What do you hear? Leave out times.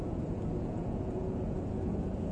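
Steady low background noise of a quiet mosque room during a silent pause in the prayer.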